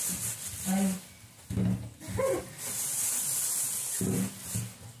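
Scraping and rubbing, with a few knocks about a second, one and a half and three and a half seconds in, and short bits of a voice.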